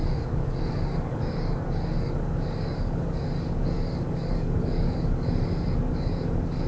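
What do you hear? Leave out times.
Car cabin noise while driving at a steady speed: a low engine and tyre rumble.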